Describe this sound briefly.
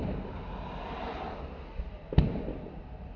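Aerial firework shells bursting: well over a dozen sharp booms at irregular spacing, some in quick clusters, with crackling between them.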